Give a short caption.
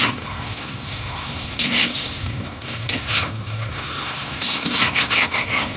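Eggs with malunggay (moringa) leaves sizzling steadily in hot oil in a metal pan, while a slotted metal spatula scrapes and clinks against the pan in repeated bursts of stirring.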